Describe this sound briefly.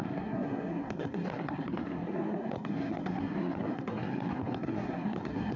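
Fireworks display: a steady barrage of shells bursting, many sharp bangs in quick succession over a continuous noise.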